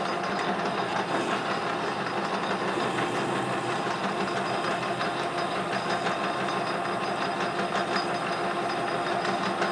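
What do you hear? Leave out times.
Clausing 6903 metal lathe running at a steady speed with a steady hum.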